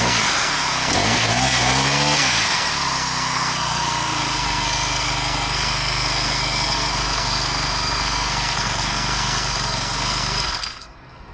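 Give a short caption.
Honda GX35 four-stroke engine on a lawn edger, running on a newly fitted replacement carburettor: revved up and back down about half a dozen times.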